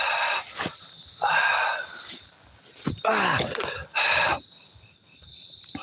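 A man's voice in short murmured bursts that the recogniser could not make into words; the loudest, about two and a half seconds in, falls in pitch. Steady high chirring of crickets or other night insects runs underneath.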